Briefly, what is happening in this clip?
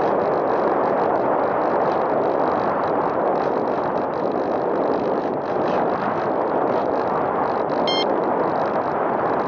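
Steady rush of wind over a wing-mounted camera on a Bixler v1.1 foam RC glider in flight.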